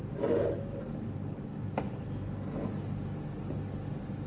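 Aluminium pot lid lifted off a cooking pot with a brief clatter, then a single sharp click about two seconds later, over a steady low hum.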